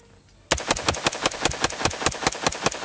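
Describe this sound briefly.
A 14.5-inch mid-length AR-15 fired in rapid succession.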